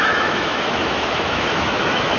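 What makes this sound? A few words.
bird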